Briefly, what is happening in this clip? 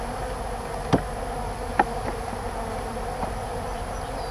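Honey bees buzzing in a steady hum around an open hive.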